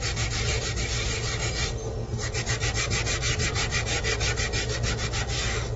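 An acetone-soaked cleanup pad rubbed quickly back and forth to wipe stray polish from around a nail. The faint scrubbing strokes come about eight a second, with a short pause about two seconds in.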